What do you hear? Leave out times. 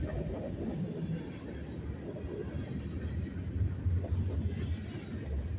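Mixed freight train of tank cars, covered hoppers and boxcars rolling past at close range: a continuous rumble with steel wheels clattering over the rail.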